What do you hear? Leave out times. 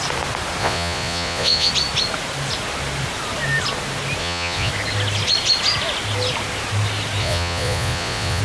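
Wild songbirds singing.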